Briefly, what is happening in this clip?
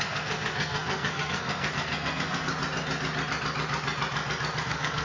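A 2002 Honda VTX1800S's big V-twin, fitted with aftermarket pipes, is started: two brief bursts.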